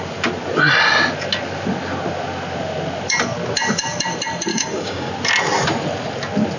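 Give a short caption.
Socket wrench on cylinder head bolts: metallic clicks and clinks of the ratchet and socket as the bolts are loosened, with a run of quick ratchet clicks late on and two louder short sharp noises.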